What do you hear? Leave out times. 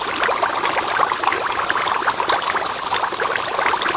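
Fish-tank water trickling and splashing steadily, as water from the tank's filter or aeration runs back into it, with a fine crackle.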